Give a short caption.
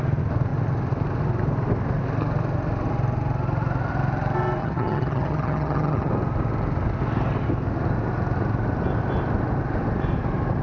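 Motorcycle engine running steadily while riding, heard under wind on the microphone.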